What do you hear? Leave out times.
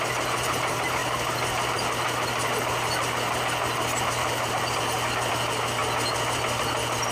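Komatsu D41P bulldozer's diesel engine running steadily under load with a rapid clatter as the dozer pushes gravel.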